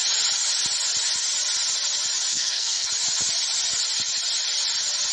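Floodwater rushing in a fast torrent over rocks: a loud, steady rush of water.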